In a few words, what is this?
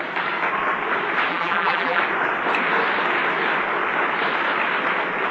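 audience applause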